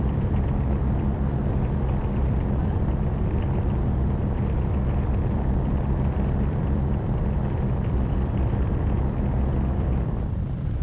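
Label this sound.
engine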